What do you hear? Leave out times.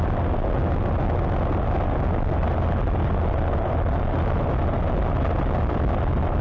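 Kawasaki KLR dual-sport motorcycle's single-cylinder engine running steadily while riding at road speed, very loud and unchanging on the bike-mounted camera.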